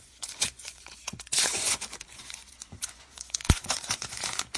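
A trading card pack wrapper torn open and crinkled by hand: a long rip about one and a half seconds in, with crackling of the wrapper before and after. A single dull thump just before the end is the loudest sound.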